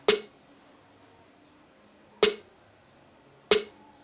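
Programmed drill-beat snare from FL Studio playing on its own: three sharp snare hits, the second about two seconds after the first and the third just over a second later.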